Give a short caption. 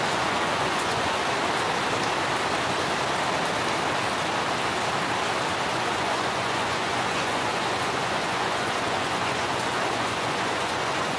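Steady rain falling on garden plants: an even, unbroken hiss with a few sharper drops standing out.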